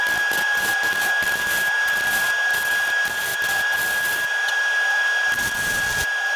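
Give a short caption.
Electric arc welding on the steel tubing of an antique bed headboard frame: a continuous crackling sizzle from the arc.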